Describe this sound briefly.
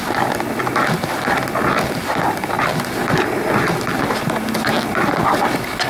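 Knitting needles clicking lightly and irregularly while a row of knit stitches is worked.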